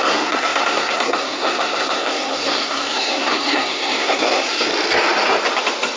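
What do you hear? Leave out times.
Hydraulic rock breaker on a LiuGong CLG920D excavator hammering rock in rapid, steady blows, with the excavator's diesel engine running under it.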